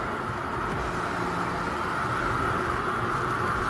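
Motorcycle cruising at steady speed: an even rush of wind and road noise over the running engine, with no change in speed.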